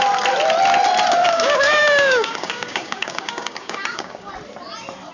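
Loud high-pitched voices in long swooping calls over many sharp claps, stopping abruptly about two seconds in, followed by quieter children's chatter and scattered claps.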